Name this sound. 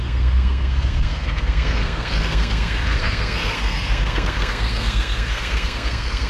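RC car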